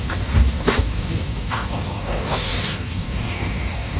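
A steady, high-pitched chorus of night insects trilling, with a few faint knocks and a short rustle about two and a half seconds in.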